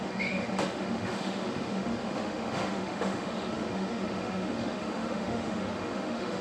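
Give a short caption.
Kintetsu 15200 series train standing at the platform, its air-conditioning and auxiliary equipment humming steadily with several held tones.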